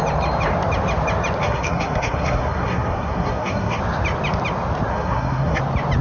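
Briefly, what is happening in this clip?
A bird calling outdoors in quick rattling runs of short notes.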